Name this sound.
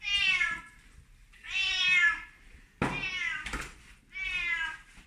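cat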